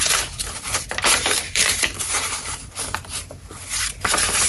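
Paper bills rustling in several short, crisp bursts as they are handled, over a faint low steady hum.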